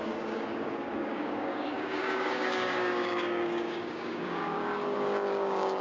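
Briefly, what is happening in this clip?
GT race car engines at high revs as cars pass one after another, with gear changes and the pitch dropping sharply as each car goes by, several times.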